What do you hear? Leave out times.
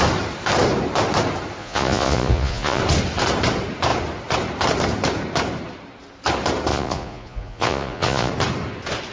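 Fireworks exploding in an irregular string of sharp bangs, often two or three close together, each with a short echoing tail.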